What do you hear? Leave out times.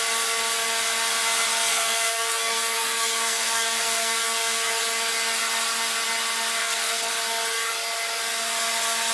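Black+Decker cordless leaf blower running steadily: an electric motor whine over a loud rush of air from the nozzle.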